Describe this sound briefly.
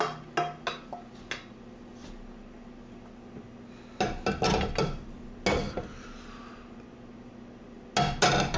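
Wooden spatula tapping and scraping fried rice out of a nonstick wok onto a plate: a run of light, sharp taps.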